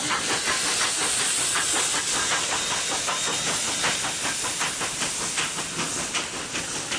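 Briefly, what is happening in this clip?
Steam locomotive with quieter, even exhaust beats.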